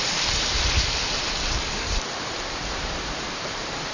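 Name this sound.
rain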